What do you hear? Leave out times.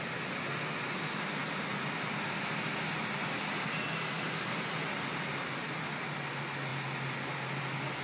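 Single-engine light aircraft's piston engine and propeller running steadily, heard from inside the cockpit with airflow noise over the cabin.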